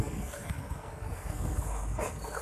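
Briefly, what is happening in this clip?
Wind buffeting the microphone over the steady engine and road noise of a moving motorcycle, the rumble swelling and easing in gusts, with other traffic around.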